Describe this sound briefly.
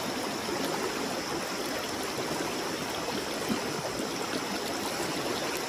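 River water flowing steadily.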